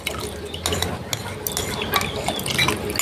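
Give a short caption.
A spoon scraping and tapping against a bowl as the last of the batter is scraped out into a pot of liquid, with small drips and splashes.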